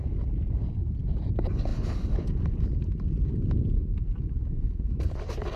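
Wind buffeting the camera microphone in a steady low rumble, with a few faint clicks.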